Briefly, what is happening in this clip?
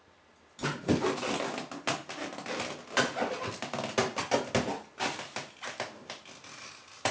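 A Staffordshire bull terrier cross playing with a rubber balloon. Scattered taps come first.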